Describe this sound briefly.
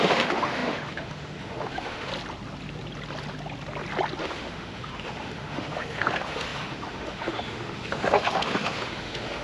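Double-bladed paddle strokes from an inflatable packraft in floodwater.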